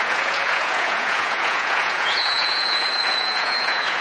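Live theatre audience applauding, a steady even clapping. About two seconds in, a thin, high, steady whistle joins and holds.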